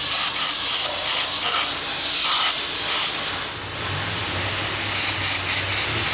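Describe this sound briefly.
Aerosol carburetor and throttle cleaner sprayed through a straw nozzle onto a throttle body, in many short hissing bursts.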